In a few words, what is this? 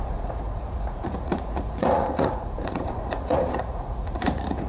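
hand tool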